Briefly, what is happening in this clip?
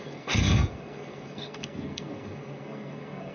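Light metallic clinks and knocks of thin aluminium bracket strips being handled and set down on a wooden workbench.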